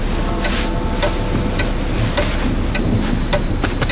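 A mechanical clock ticking steadily.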